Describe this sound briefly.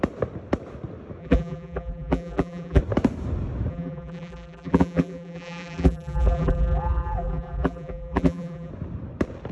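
Aerial fireworks display.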